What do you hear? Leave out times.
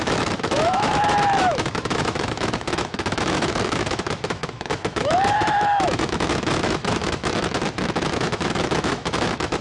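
Aerial fireworks display.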